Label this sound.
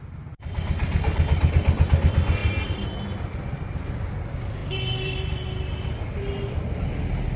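vehicle engine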